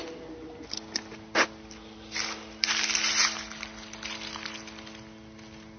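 Light crunching and rustling, with scattered clicks and a louder stretch about two and a half seconds in. A steady hum of several held tones sets in about half a second in and runs under it.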